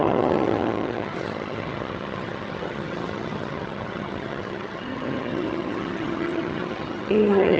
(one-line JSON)
{"title": "The Squaire, Frankfurt am Main, Deutschland - Anthrophonies: Frankfurt Flughafen-Fernbahnhof", "date": "2022-04-30 11:10:00", "description": "An example of Anthrophony: All sounds created by humans e.g., talking, car horns, construction machines, aircrafts…. etc.\nDate: 30.04.2022.\nTime: Between 10 and 11 AM.\nRecording Format: Binaural.\nRecording Gear: Soundman OKM into ZOOM F4.\nWe also have a focus in Multimedia Installations and Education.", "latitude": "50.05", "longitude": "8.57", "altitude": "115", "timezone": "Europe/Berlin"}